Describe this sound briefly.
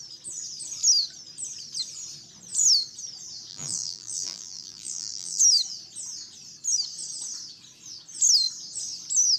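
White-eyes (pleci) chattering: a dense, unbroken twittering of a flock of white-eyes.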